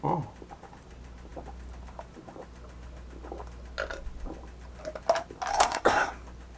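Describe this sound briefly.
A man drinking carbonated soda from a mug.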